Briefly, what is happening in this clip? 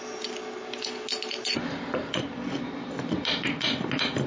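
Small steel lathe parts, a tool bit and a tool-holder block, being handled: irregular sharp metal clinks, taps and light scrapes, over a steady low hum.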